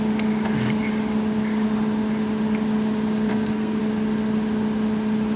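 Steady low electrical hum with a fainter high whine over a soft hiss, and a few faint ticks.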